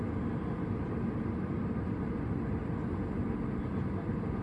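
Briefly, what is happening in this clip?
Steady cabin noise inside an Airbus A320 airliner descending through cloud toward landing: the low rumble of the jet engines and the airflow over the fuselage.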